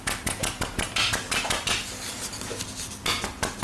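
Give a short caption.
Round plastic bristle scalp-massage brush worked rapidly over wet hair and scalp, making a fast, steady run of clicks and scratches. It grows louder in a couple of stretches.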